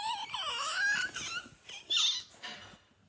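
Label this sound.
child voice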